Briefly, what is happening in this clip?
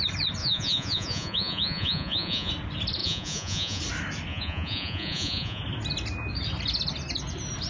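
Caged domestic canaries singing.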